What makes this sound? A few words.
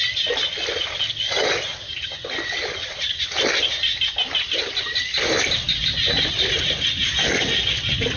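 water splash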